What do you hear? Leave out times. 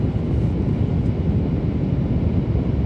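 Steady low rumble of a moving vehicle, unchanging throughout.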